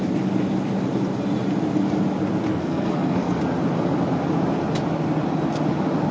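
Jaguar car engine droning steadily while driving, with tyre and road noise; two faint ticks near the end.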